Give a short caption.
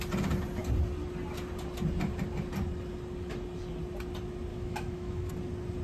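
Hankai Tramway type 701 streetcar heard from inside: a low rumble under a steady hum, with scattered clicks and knocks.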